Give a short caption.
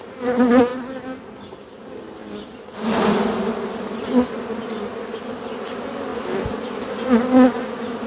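Honeybees buzzing steadily over an open hive whose frames are being pulled.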